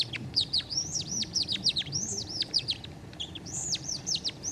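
Small hand-twisted squeaker bird call worked in quick turns, giving a fast run of short, high chirps, several a second, imitating songbird chirping.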